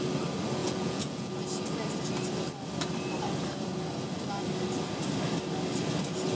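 Cabin noise inside an Airbus A320-232 taxiing slowly: a steady rumble from its IAE V2500 engines and the airflow, with a faint steady tone that comes and goes.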